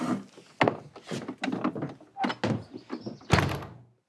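A cabin's wooden front door and footsteps as people come in: a run of knocks and thuds, the heaviest about three and a half seconds in, after which the sound cuts off suddenly.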